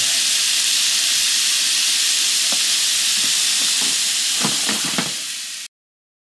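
Ground meat sizzling steadily in a nonstick frying pan on a two-burner propane camp stove, with a few light clicks from about four and a half seconds in. The sizzle cuts off suddenly near the end.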